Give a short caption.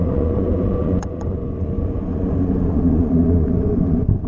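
Wind buffeting a handlebar-mounted camera's microphone over the low rumble of mountain bike tyres rolling at speed.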